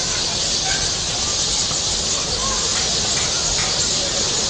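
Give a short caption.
Songbird nestlings begging at the nest: scattered faint, short squeaky calls over a steady high hiss.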